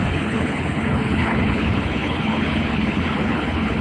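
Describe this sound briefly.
Truck engine running and the cab shaking and rattling while driving over a rough quarry haul road, heard from inside the cab. A steady, unbroken rumble.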